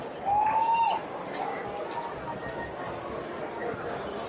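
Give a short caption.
Casino table ambience: a murmur of background chatter with light clicks of clay chips and cards on the felt.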